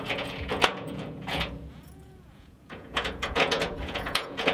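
Keys and a lock clicking and rattling at a corrugated sheet-metal door as it is unlocked, in irregular sharp clicks and metallic clatter. There is a short lull about two seconds in, then a quicker run of clicks.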